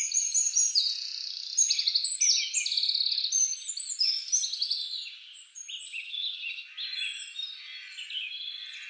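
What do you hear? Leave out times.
A chorus of birds singing and chirping, dense with quick trills and short sweeping calls that rise and fall in loudness.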